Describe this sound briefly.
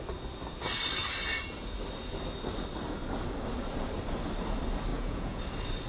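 Freight train tank cars rolling past, their wheels rumbling steadily on the rail.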